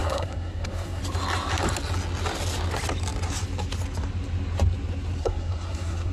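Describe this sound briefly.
Scattered plastic and metal clicks and knocks from a car radio unit and its wiring plug being handled and shifted in the dash opening.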